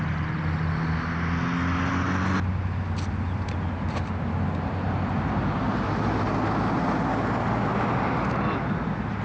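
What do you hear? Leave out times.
Steady outdoor road traffic noise.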